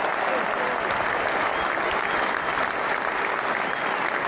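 Large football crowd applauding steadily, a dense mass of hand claps.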